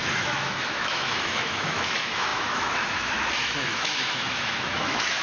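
Ice hockey play in a rink: skate blades scraping the ice and a few sharp knocks, over indistinct voices of spectators.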